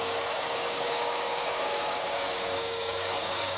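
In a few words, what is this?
plunge saw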